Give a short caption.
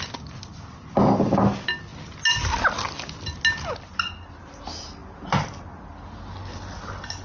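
Metal spoon and silicone spatula scraping and clinking against a glass mixing bowl while stirring a thick chocolate-and-biscuit mixture. Scattered sharp clinks ring briefly.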